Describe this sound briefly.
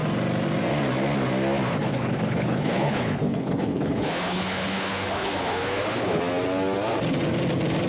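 Modified 200 cc sleep-engine drag bikes.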